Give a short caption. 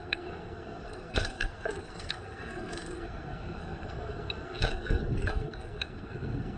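Bicycle clicking and rattling while being ridden.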